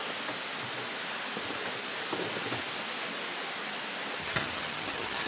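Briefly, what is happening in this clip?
Steady rush of a small creek flowing over rocks below, with a few light knocks of footsteps on wooden stair treads.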